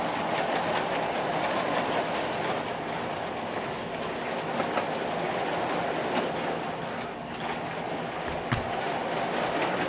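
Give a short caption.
O scale model diesel train running along its track: a steady rolling sound of wheels and motor, sprinkled with many faint clicks.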